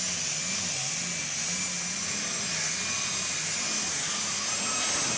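Diesel pulling tractor running flat out under load while dragging a weight sled: a loud, steady engine with a high whine over it. The whine falls in pitch near the end.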